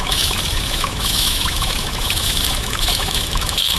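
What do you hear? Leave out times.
Shallow rocky creek trickling steadily over stones, with a continuous bubbling hiss.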